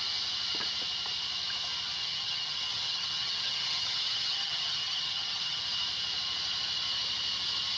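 Sawmill band saw cutting lengthwise through a log: a loud, steady high hiss of the blade in the wood over the low hum of the saw's motor and drive, which carries a fast, even pulse.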